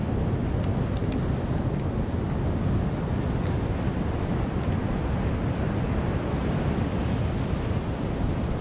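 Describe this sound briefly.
Heavy surf breaking on a beach, with wind buffeting the microphone.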